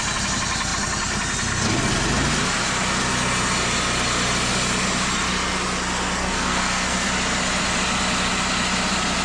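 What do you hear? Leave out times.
Hydraulic portable sawmill's engine running steadily.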